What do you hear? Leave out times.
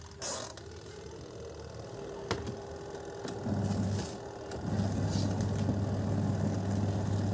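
Sharp twin-tub washing machine motor switched on at the timer knob.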